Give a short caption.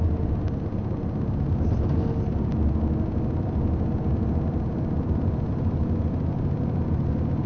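Steady road and engine noise heard from inside a vehicle cruising at speed on an expressway: a low, even rumble of tyres and drivetrain with a faint hum whose pitch shifts slightly.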